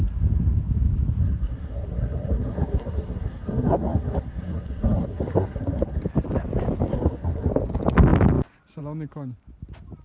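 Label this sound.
wind noise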